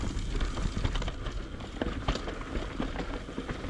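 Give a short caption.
Mountain bike riding down a dirt trail: wind buffeting the action-camera microphone in a steady low rumble, with the bike knocking and rattling over bumps.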